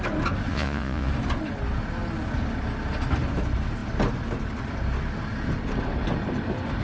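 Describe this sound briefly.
A Claas telehandler's diesel engine runs and revs as it loads horse manure into a manure spreader, with knocks as the bucket works and manure drops.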